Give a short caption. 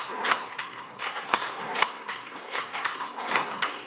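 Wooden handlooms weaving silk and lotus fibre.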